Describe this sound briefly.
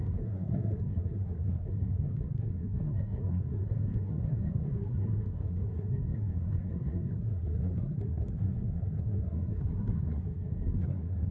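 Model garden-railway train's motor and gears running steadily along the track, heard up close from on board: a continuous low rumble with a faint steady whine over it.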